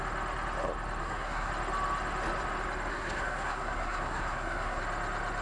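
Ostrówek backhoe loader's Perkins diesel engine running steadily, heard from inside the cab, while the front loader's hydraulics tip the bucket of manure.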